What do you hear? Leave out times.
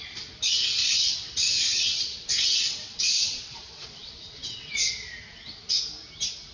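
High-pitched animal calls: short chirps and squeaks.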